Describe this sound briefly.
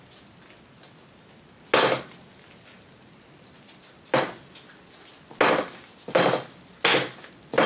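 A series of about a dozen sharp knocks. A few come spaced out first.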